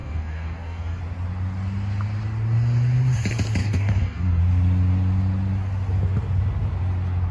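Engine hum that slowly rises in pitch for about three seconds, then drops back to a lower pitch and holds steady, as when a vehicle accelerates and shifts. A brief rush of wind on the microphone comes about halfway through.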